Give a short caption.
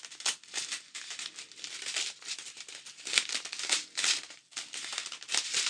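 Small plastic bags of diamond-painting drills crinkling as strips of them are handled and turned over. The crackles are soft and come in irregular spurts with short pauses.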